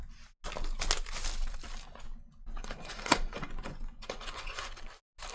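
Plastic shrink-wrap being torn and crinkled off a sealed trading-card box and its cardboard lid opened: a run of rustling, tearing bursts with short gaps and one sharp crack a little past the middle.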